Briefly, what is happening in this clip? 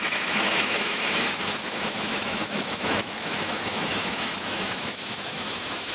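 Robotic arc welders on an auto rickshaw frame, the welding arcs crackling and spitting.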